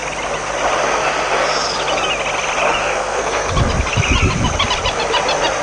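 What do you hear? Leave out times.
Wild birds calling at a waterhole.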